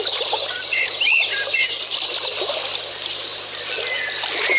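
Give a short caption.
Many small songbirds chirping and trilling over one another, short quick phrases all through, over a steady hiss in the background.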